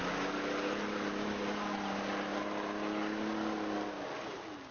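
Off-road 4x4's engine revving hard, held at high revs and climbing slightly for about four seconds, then falling away as the throttle comes off near the end.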